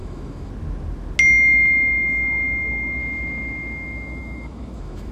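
A single bright ding from a phone's message notification chime, striking about one and a half seconds in and ringing on as it fades away over about three seconds.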